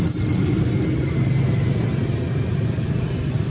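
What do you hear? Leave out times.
Steady low background rumble of outdoor noise.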